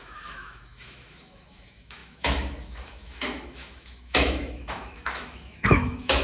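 Steel plastering trowel scraping and knocking in a bucket of wet cement plaster: a run of short scrapes about once a second, the loudest near the end.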